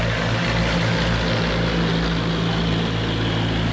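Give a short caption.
Passenger cars of a train rolling steadily past close by, wheels rumbling on the rails.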